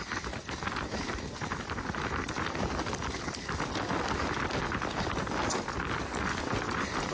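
Horses' hooves beating on a snowy trail during a ride, with wind noise on the microphone.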